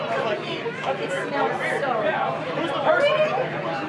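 People's voices talking, several overlapping as chatter.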